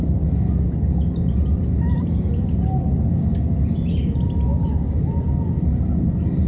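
Outdoor ambience: a steady low rumble, with a few faint short calls that bend up and down in pitch and a thin high tone that comes back about once a second.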